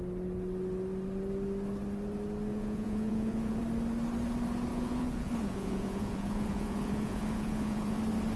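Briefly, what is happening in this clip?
A 2022 Subaru BRZ's 2.4-litre flat-four engine, breathing through an aftermarket Touring86 exhaust, pulls hard at full throttle. Its pitch climbs through the gears.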